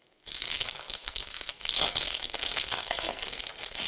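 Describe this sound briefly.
Trading-card box packaging being torn and crinkled open: a few short tearing sounds.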